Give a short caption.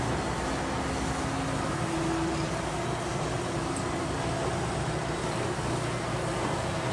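Heavy diesel construction machinery and tractor engines running steadily, their tones shifting as they work.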